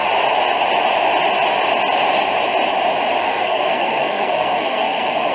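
Football stadium crowd cheering steadily just after a goal for the home side.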